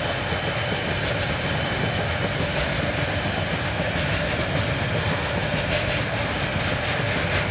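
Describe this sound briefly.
A train passing close by, its wheels clattering rapidly over the rails above a steady low rumble.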